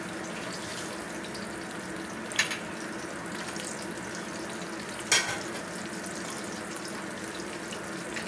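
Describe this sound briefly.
Fish steaks frying in hot oil in a wok.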